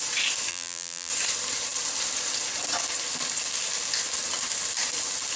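Diced red onion sizzling steadily in hot olive oil in a saucepan, with a crackling hiss and a few light clicks.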